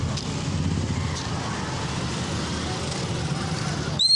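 Motorcycle engines running as a line of motorbikes rides past, a steady low rumble. About four seconds in comes a short, shrill whistle blast, the loudest sound here.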